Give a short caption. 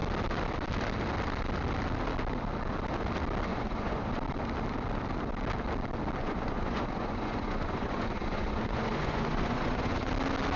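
Nissan GT-R's twin-turbo V6 heard from inside the cabin at speed, under heavy road and wind noise.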